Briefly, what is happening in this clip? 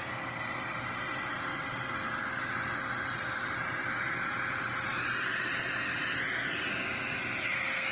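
Dyson DC33 vacuum cleaner running with a steady motor whine, its nozzle pushed back and forth over stair carpet in short strokes that make the suction noise surge.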